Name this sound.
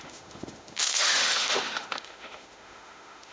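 shotgun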